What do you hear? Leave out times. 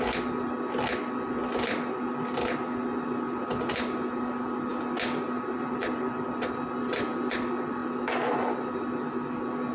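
Kitchen knife chopping a red onion on a plastic cutting board.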